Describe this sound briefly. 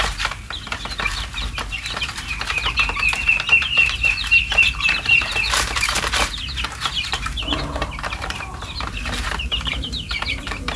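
Young chicks peeping while pecking feed from a plastic tray.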